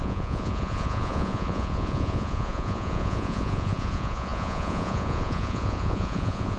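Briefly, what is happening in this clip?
John Deere 4440 tractor's six-cylinder turbo diesel running steadily under load, a steady high whine riding over the low engine rumble.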